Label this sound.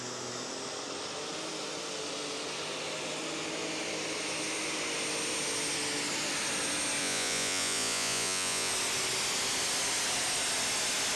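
tractor engine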